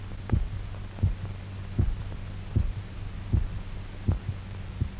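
A dog's heartbeat made audible: single low thumps at a steady pace of about 80 a minute, over a steady low hum. The heart is beating on its own after the artificial circulation machine is disconnected.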